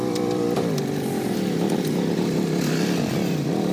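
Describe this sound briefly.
ATV engine revving up and down over and over.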